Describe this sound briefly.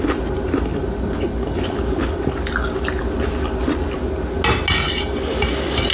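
Someone eating soup: quiet chewing.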